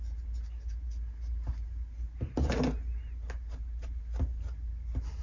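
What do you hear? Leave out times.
Handling noise from working a fur dog-head model with a paintbrush and a plastic comb: light scratchy ticks and taps.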